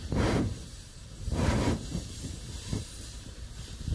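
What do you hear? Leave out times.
Freight train's tank cars rolling past a grade crossing.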